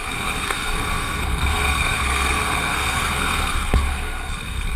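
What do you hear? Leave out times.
Wind buffeting a helmet camera's microphone while a downhill mountain bike is ridden fast, with tyre noise and the bike rattling over rough ground and a few sharp clicks.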